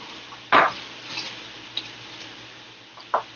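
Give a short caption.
A metal measuring cup scooping mini marshmallows from a plastic bag.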